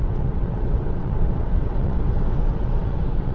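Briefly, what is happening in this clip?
Steady road noise of a Kia e-Soul electric crossover cruising at speed: tyre and wind noise with no engine sound, even throughout.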